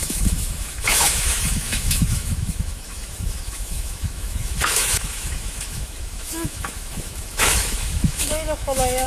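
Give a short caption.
Walnuts falling from a walnut tree as its branches are shaken, landing with irregular knocks and thuds in the grass and leaves, over a low rumble.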